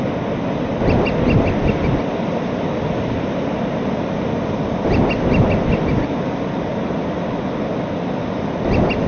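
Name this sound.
seabird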